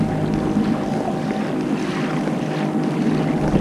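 Steady hum of the outboard motor on a passing pontoon boat, holding one pitch, over wind and water noise on the microphone.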